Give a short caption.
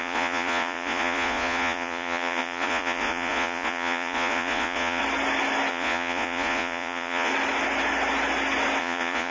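Motorboat engine running steadily under way.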